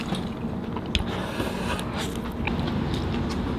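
A person chewing food close to the microphone: soft mouth sounds with scattered small clicks, one sharper about a second in. A faint steady hum runs underneath.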